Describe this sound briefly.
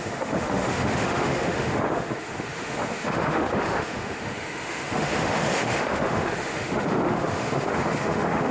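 Diesel cargo truck driving with a modified 'jet darat' exhaust that gives a loud, jet-like whoosh, heard from close behind.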